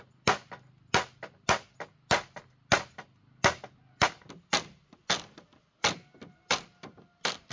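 Machete blade chopping at a green bamboo pole, a sharp knock about twice a second.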